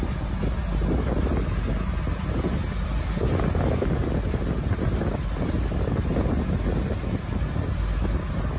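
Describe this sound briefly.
Ford 400 V8 idling steadily with a low, even rumble through dual Flowmaster exhausts.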